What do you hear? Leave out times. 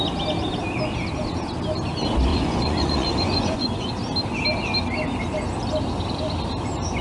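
Mixed wild birdsong: several small birds chirping and singing over a steady rushing background noise.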